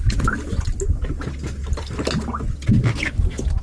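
Water splashing and dripping in small irregular spatters, with scattered light knocks, over a steady low hum.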